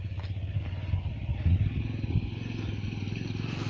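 Bajaj Pulsar 150's single-cylinder engine running steadily at low speed as the motorcycle is ridden down a rocky dirt trail, with a couple of low thumps about one and a half and two and a half seconds in.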